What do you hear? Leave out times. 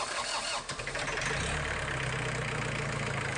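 ISEKI 5470 tractor's diesel engine being started.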